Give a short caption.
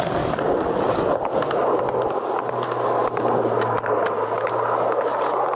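Skateboard wheels rolling over rough concrete, a loud steady rolling noise.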